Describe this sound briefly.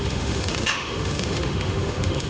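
Fried rice sizzling in a wok over a gas burner.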